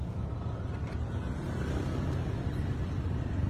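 Honda CB750 motorcycle engine idling steadily with a low, even rumble.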